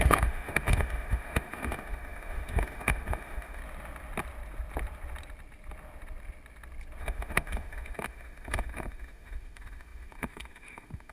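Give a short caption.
Mountain bike riding fast down a dry dirt and gravel trail, heard from a camera mounted on the bike: wind rumbling on the microphone over tyre noise on the dirt, with frequent knocks and rattles from bumps.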